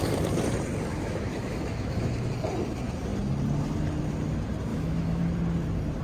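Low, steady rumble of street traffic or a passing vehicle. From about halfway a low hum joins it, holding a few steady pitches that shift in small steps.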